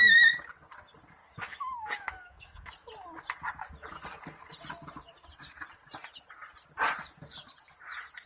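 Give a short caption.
Chicks peeping faintly from a brooder.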